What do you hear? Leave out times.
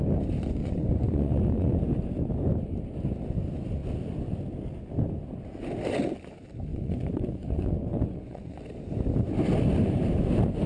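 Wind buffeting the microphone of a body-mounted action camera while snowboarding downhill, with the board running and scraping over the snow. The rush swells and dips as the ride speeds up and slows.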